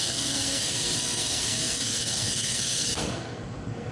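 Pneumatic vacuum suction gripper on a robot arm hissing steadily while it holds a picked jar, then cutting off with a sharp click a little after three seconds in as the suction is released to drop the jar.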